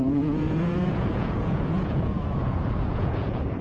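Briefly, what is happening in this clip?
Yamaha YZ 144 two-stroke motocross engine revving up and down repeatedly as the bike is ridden around a dirt track, heard from the rider's helmet camera.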